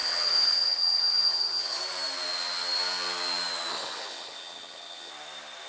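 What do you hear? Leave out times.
Breeze Pro FP3 indoor foamie's electric motor and propeller whining, the pitch rising and falling with the throttle as the plane hovers and manoeuvres.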